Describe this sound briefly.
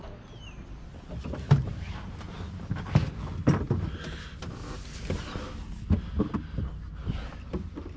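Scattered clicks and light knocks.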